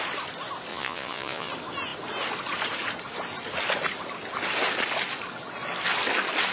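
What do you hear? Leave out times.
Water splashing in uneven bursts as young lions wade and play in a shallow pool.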